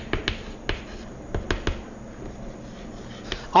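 Chalk writing on a blackboard: a quick series of sharp taps and scrapes as a word is written, most of them in the first two seconds, then fainter.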